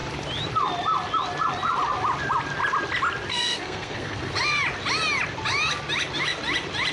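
A Chinese hwamei (poksay hongkong) singing: a run of quick dipping whistled notes, about five a second, then from about halfway loud arching whistles and faster notes. A steady hiss of flowing water runs underneath.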